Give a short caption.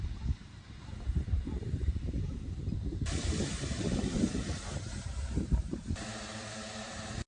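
Large multirotor crop-spraying drone hovering while it sprays, heard as a low, uneven rumble of rotor noise.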